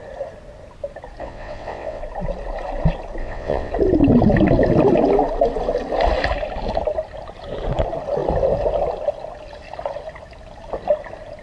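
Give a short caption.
Underwater river sound picked up through a GoPro's waterproof housing: a muffled, continuous gurgling rush of moving water.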